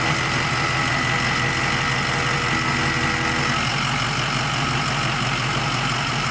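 Pickup truck's engine idling steadily, with a faint steady whine over it that stops about three and a half seconds in.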